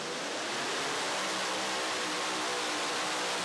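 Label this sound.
pulling tractor engine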